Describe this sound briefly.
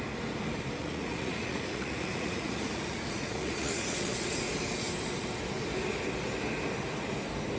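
Hokuriku Shinkansen E7/W7-series train rolling past close by at low speed. Its steady running noise from wheels and motors grows gradually louder as it gathers speed.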